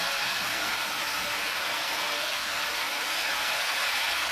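Water running steadily into a stainless-steel all-in-one brewing vessel, filling it with mash water.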